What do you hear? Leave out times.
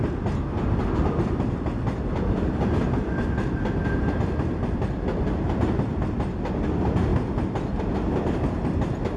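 New York City subway train running on elevated steel track, its wheels clattering over rail joints and switches in a steady clickety-clack.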